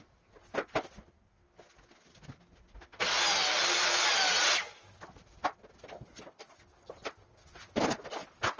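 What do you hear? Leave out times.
Vinyl plank flooring installation: scattered knocks and clicks of planks being handled, set down and fitted, with footsteps. Two short bursts of a power tool stand out.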